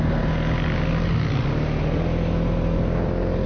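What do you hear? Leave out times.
Four-wheeler (ATV) engine running steadily under way, its pitch dipping and coming back up a few times as the throttle and speed change.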